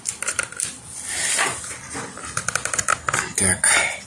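Fingers handling the plastic case of a mini DLP projector and pressing its power button, making a scatter of light clicks and taps.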